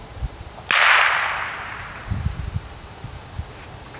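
A single sharp gunshot about a second in, fading in a long echo over about a second and a half: a blank fired to mark the throw for a retriever running marks.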